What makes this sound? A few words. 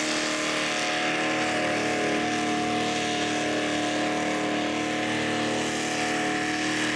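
tractor engine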